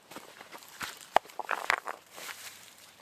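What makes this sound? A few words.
water on fire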